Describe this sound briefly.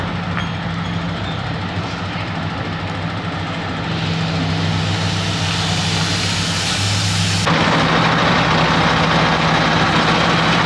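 Diesel engine of a semi-truck tractor unit hitched to a fairground ride trailer, running with a steady low drone.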